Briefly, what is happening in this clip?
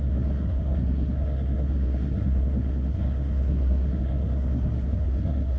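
Harley-Davidson Milwaukee-Eight 117 V-twin idling steadily through Khrome Werks 4.5-inch HP-Plus slip-on mufflers, about a minute after a cold start, with a deep, even exhaust note.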